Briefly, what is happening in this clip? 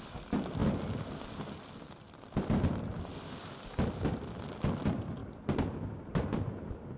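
Aerial fireworks shells bursting in quick succession.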